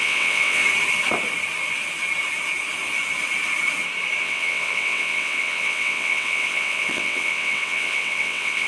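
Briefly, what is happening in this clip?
Sawmill band saw running with a steady, loud high-pitched whine, with a few short knocks of wood against the machine.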